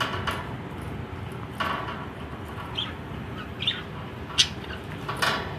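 Pet budgerigars (parakeets) chirping and chattering: about six short scratchy calls spaced through a few seconds.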